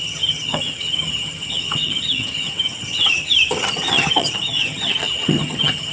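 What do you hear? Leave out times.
Chickens perched on a roost clucking now and then, over a steady chorus of crickets.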